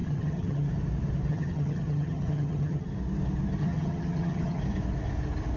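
Diesel-electric locomotive engine idling, a steady low hum heard up close alongside the hood.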